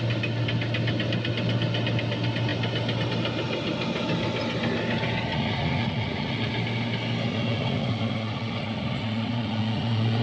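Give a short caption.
New Holland Clayson 1545 combine harvester's diesel engine with turbo exhaust, running steadily under load with its cutting and threshing machinery working.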